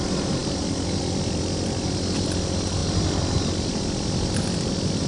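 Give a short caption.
Steady low engine drone, a continuous hum with no change in pitch, over a soft even hiss.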